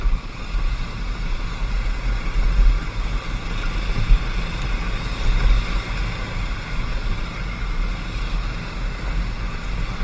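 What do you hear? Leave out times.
Kawasaki KLX 250 trail bike's single-cylinder four-stroke engine running while riding a dirt track, its loudness rising and falling, with a strong uneven low rumble of wind on the microphone.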